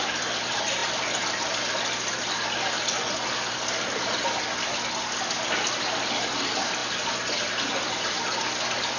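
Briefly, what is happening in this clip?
Aquarium filtration running: a steady rush of water falling and splashing, with a low pump hum underneath.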